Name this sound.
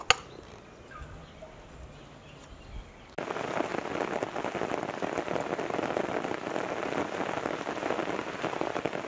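rain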